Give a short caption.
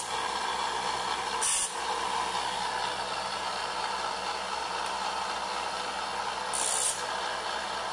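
Grinding wheel of a Foley chainsaw-sharpener running steadily while sharpening a sawmill bandsaw blade, with short hissing bursts several times as the stone bites into a tooth gullet and throws sparks.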